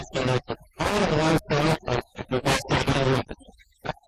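A man speaking into a microphone in short phrases.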